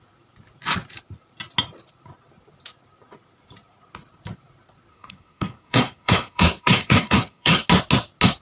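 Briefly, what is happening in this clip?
Kitchen knife striking lemongrass on a wooden chopping board: a few single knocks.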